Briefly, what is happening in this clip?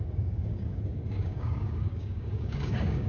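Florida East Coast Railway intermodal freight train rolling past: a steady low rumble of cars on the rails.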